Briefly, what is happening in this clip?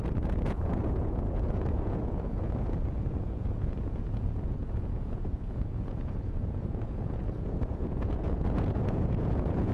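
Wind rushing and buffeting over the microphone of a moving motorcycle at road speed, with engine and road noise underneath.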